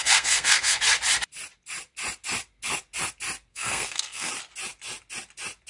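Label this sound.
sandpaper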